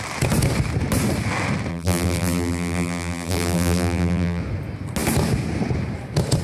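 Aerial fireworks display: many sharp bangs of bursting shells in quick succession, over continuous low booming and crackling.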